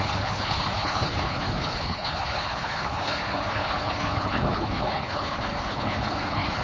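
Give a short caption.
John Deere combine harvester harvesting corn, its engine and threshing works running as a steady low drone with a constant whine on top.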